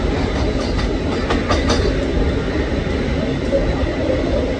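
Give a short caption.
Train running on the rails past the platform: a steady rumble.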